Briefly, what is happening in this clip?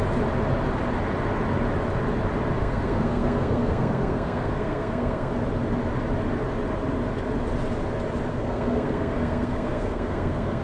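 A car driving at steady speed: a continuous low rumble of engine and tyre noise.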